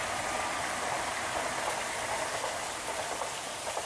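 Miniature steam train approaching along the track: a steady hiss with a few sharp clicks, about two seconds in and again near the end.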